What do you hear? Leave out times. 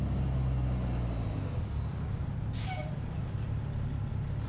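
Caterpillar C15 Acert straight-six diesel of a truck running steadily under way.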